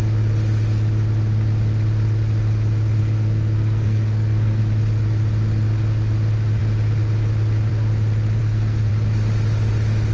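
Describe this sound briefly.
Engine and propeller of a single-engine piston light aircraft in steady cruise, heard inside the cabin: a loud, unchanging drone with a strong low hum.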